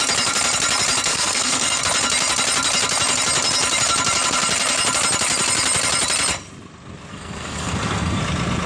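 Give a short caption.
Tractor-mounted crash-barrier post driver rapidly hammering a steel guardrail post into the ground over its running engine.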